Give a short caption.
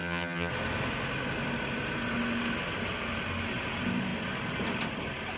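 Safari tour vehicle's engine running steadily as it drives, heard from on board: a continuous low engine drone with road noise.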